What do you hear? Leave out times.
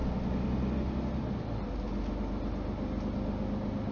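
Mercedes-Benz Citaro G articulated bus's diesel engine heard from inside the bus.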